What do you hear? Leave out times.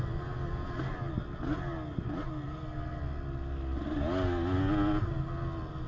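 Dirt bike engine running under load on a narrow dirt trail, revving up and down repeatedly as the rider works the throttle through the turns.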